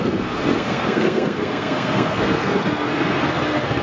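Wind buffeting the microphone of a moving electric scooter, over steady road and traffic noise.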